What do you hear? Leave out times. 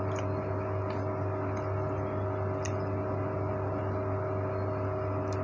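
Steady electric motor hum of a small desk fan: a low drone with several steady tones above it, unchanging throughout, with faint high chirps and small ticks over it.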